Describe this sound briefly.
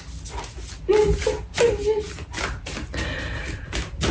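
A deck of cards shuffled by hand.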